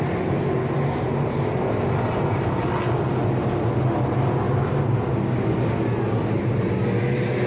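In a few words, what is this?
race car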